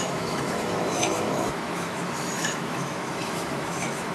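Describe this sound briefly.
A wooden cam-driven kinetic wave machine running.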